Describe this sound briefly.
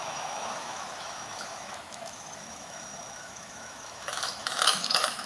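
A child's bicycle with training wheels rolling over asphalt, making rapid clicking and rattling.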